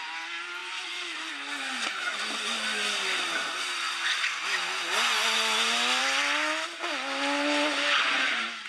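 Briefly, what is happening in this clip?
Slalom Suzuki hatchback powered by a Kawasaki ZX-12R inline-four motorcycle engine, revving hard, its high engine note rising and falling again and again as it accelerates and brakes between the cones.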